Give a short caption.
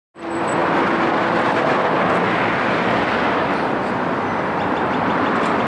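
City street ambience.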